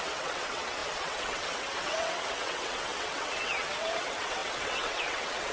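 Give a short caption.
Running water rushing steadily, as of a stream or small waterfall.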